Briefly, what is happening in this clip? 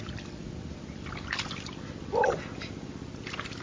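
Hands sloshing and squelching in shallow muddy water while groping for a fish in a mud hole.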